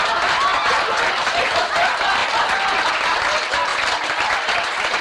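Audience applauding, a dense steady clapping with voices mixed in.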